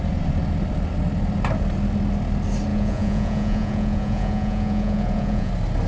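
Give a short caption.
Hydraulic excavator's diesel engine running steadily.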